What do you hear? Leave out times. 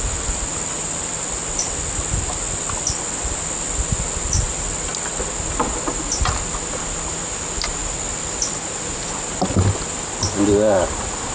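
Insects chirping in one steady high-pitched drone.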